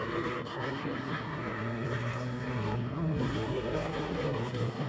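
Two or three drift cars sliding together in a tandem drift: their engines revving, the pitches rising and falling over one another, over the rushing noise of the spinning, smoking tyres. One engine swings up and back down about four seconds in.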